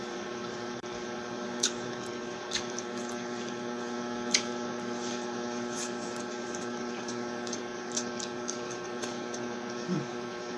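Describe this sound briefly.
A steady electrical hum made of several evenly spaced tones runs throughout. Over it come scattered soft clicks and smacks of hand-eating and chewing.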